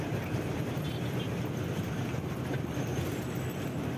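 Truck engine running steadily with road noise as the truck drives along, a constant low hum under an even rushing noise.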